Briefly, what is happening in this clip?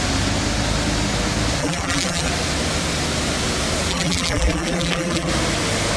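Steady rushing noise of storm runoff pouring down a landslide slope in a thin waterfall, with a low steady rumble underneath.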